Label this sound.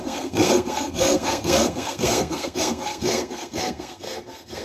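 hand saw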